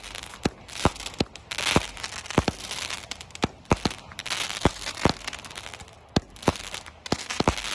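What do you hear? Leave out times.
Firecrackers going off in rapid, irregular succession, sharp pops over a crackling hiss.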